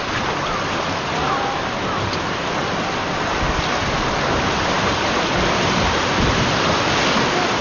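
River water rushing past in a steady noisy wash, growing a little louder toward the end.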